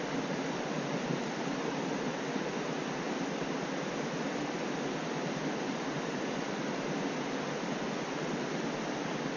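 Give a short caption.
Steady rush of flowing water from the gorge's stream or falls, an even hiss at a constant level with no breaks.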